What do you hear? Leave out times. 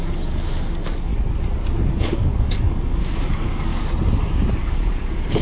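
Wind buffeting the microphone with a steady low rumble, and several short crinkles and rustles of plastic grocery bags being lifted out of a wire shopping cart.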